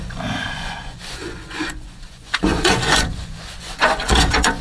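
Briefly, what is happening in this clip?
A car battery being pushed into a rusty steel battery tray under a truck, scraping and knocking against the metal a few times.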